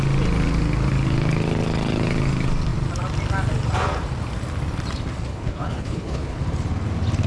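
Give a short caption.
Road noise while cycling.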